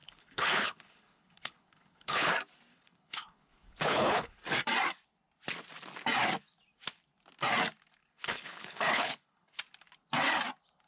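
Steel pointing trowel scraping wet cement mortar off a mortar board and onto concrete blocks, about ten rasping strokes roughly a second apart with small clicks between them. The mortar is a runny 1:2 cement-and-sand scratch coat.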